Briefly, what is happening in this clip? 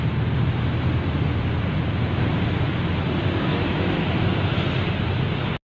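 City street traffic: passing jeepneys and a motorcycle with their engines running, over a steady din of traffic.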